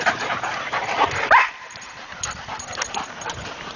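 Dogs playing, with short whines and yips, then one loud, sharp bark that falls in pitch about one and a half seconds in.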